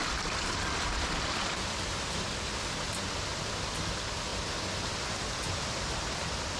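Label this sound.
running water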